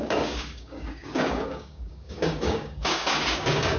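Commercial kitchen clatter: a run of short knocks and clanks from plates and trays being handled and set down on the counters, busiest in the last second.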